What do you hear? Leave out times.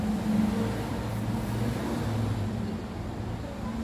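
Steady low rumble of road traffic, with an engine humming nearby that swells and fades.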